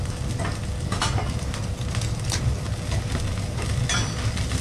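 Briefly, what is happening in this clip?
Sausages sizzling on a small metal grill over a wood-burning gasifier stove, a steady hiss broken by scattered sharp clicks and knocks as they are turned on the grill.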